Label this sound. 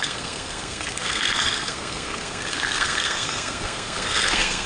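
waves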